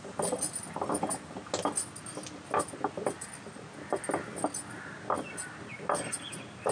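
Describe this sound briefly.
Hand-turned stone wet grinder (aattukallu).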